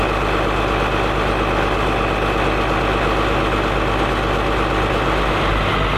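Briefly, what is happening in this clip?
Big tractor diesel engines running steadily at idle, led by a County 1184 TW four-wheel-drive tractor.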